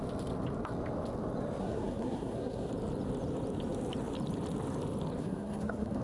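Flour-coated chicken pieces deep-frying in hot oil: a dense, steady sizzle with scattered crackles, over a steady low rumble.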